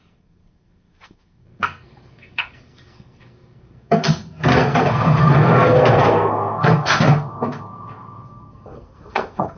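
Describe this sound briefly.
Pull-down attic hatch opened, with a long creaking scrape as its folding wooden ladder swings down and unfolds.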